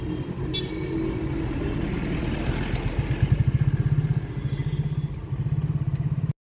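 An engine idling: a steady low pulsing that gets louder from about three and a half seconds in, then cuts off abruptly near the end.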